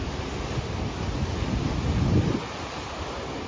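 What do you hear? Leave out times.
Heavy surf breaking on a beach: a continuous rushing wash of breaking waves and foam, deep and rumbling.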